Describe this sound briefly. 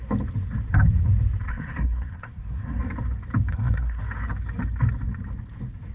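Wind buffeting the microphone aboard a sailing keelboat under way, with scattered knocks and clicks from the deck gear as the crew work the sheets and winches.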